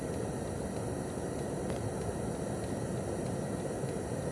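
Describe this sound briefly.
Steady road and wind noise inside a car driving on a snow-covered highway.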